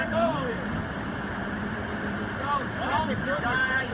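Water rushing over a low weir, with people's voices rising and falling above it at the start and again near the end, and a steady low hum underneath.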